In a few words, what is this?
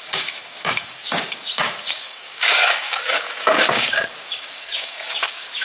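chopping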